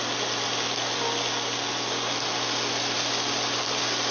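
Applewood bacon sizzling in a frying pan: a steady hiss with a few faint pops of fat.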